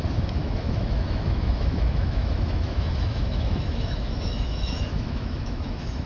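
Union Pacific double-stack container train passing at speed: a steady rumble of steel wheels on the rails, with faint high squeals about three and a half to four and a half seconds in.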